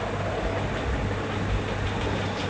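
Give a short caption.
Steady background noise with a low hum, no distinct events.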